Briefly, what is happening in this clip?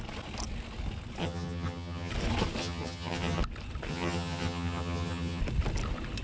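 Wind buffeting the action-camera microphone over the rumble of a Polygon Siskiu T8 mountain bike's tyres rolling fast down a dirt trail, with frequent knocks and rattles from the bike over rough ground.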